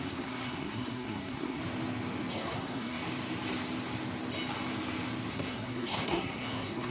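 A metal spatula stirring a thick ash gourd and hilsa-head mixture in a metal kadai. It knocks and clinks against the pan a few times, over a steady low hum.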